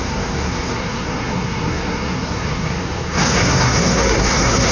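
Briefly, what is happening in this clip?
Develon DL420 wheel loader's diesel engine running.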